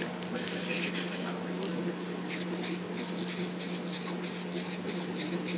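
Aerosol can of sealer in use, over a steady low hum: from about two and a half seconds in, short regular strokes come about three to four a second.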